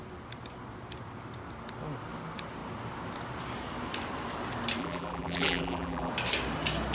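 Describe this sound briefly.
Chain and lock hardware being handled at a metal mesh gate.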